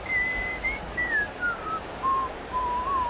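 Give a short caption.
A person whistling a tune.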